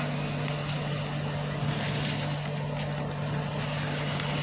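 A steady low hum that starts suddenly at the outset, with a few faint clicks and rustles of a paper sheet being folded and creased by hand.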